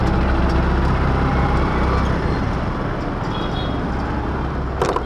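Motorcycle engine running steadily while riding, with street traffic noise around it; two sharp knocks about four and a half seconds in.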